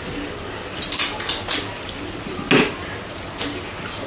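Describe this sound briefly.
Scattered small clicks and crackles of hands handling food and tableware.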